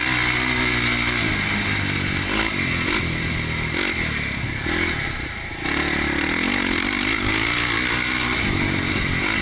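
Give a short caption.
2004 Polaris Predator 500 quad's single-cylinder four-stroke engine running under riding load, revving up and dropping back repeatedly with the throttle.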